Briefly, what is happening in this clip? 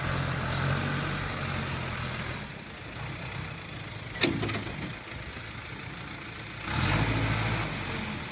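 1994 John Deere 310D loader backhoe's four-cylinder diesel engine running, its pitch rising and falling as the machine drives and works the loader.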